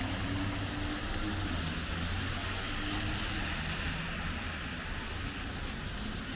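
Downtown street traffic: passing and idling vehicles make a steady low rumble with a faint engine hum.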